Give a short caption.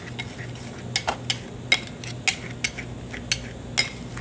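Metal spatulas clinking and scraping on a chilled cold-stone plate as ice cream is mixed and worked.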